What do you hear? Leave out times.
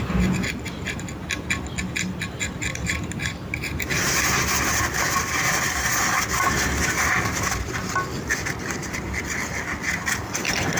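A towel rubbing and scratching over the gasket face of a 2013 Honda CBR250R cylinder head, wiping off old gasket leftovers. It is faint.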